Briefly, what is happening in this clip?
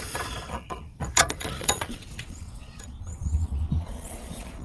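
Light metallic clicks and clinks of a spanner on the bleed nipple of an Audi TT Mk2's rear brake caliper as it is cracked open to bleed the brakes.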